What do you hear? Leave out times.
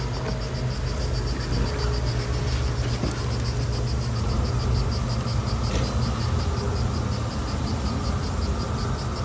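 Insects chirring steadily over a low, steady rumble, with a few small clicks and knocks.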